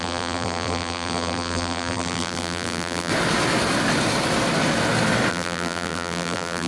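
HO-scale model steam locomotive and its train running along the track: a steady, even rushing noise with no clear beat.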